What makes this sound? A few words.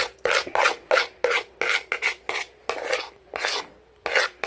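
spoon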